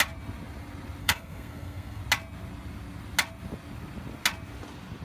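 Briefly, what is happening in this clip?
Hydraulically lifted 60-pound dynamic cone penetrometer hammer dropping onto the steel drive rods.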